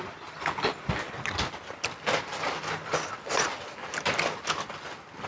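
Scattered light clicks and taps of people eating: spoons and fingers against plates and bowls, and plastic water bottles being handled, with a sharper click about three and a half seconds in and another near the end.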